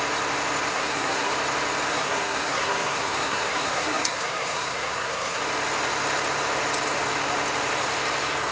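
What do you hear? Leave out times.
Mack concrete pump truck's diesel engine running steadily.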